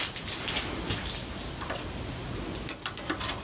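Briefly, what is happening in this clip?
Light metallic clicks and taps as a thin copper strip is handled and fitted around a small metal wheel on a steel workbench: a few scattered clicks.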